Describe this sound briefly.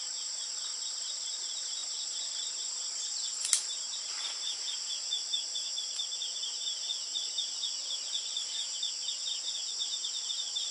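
Insects shrilling steadily in a high-pitched chorus.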